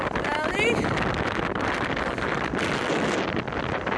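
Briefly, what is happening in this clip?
Strong wind blowing across the microphone, a loud, gusty rush.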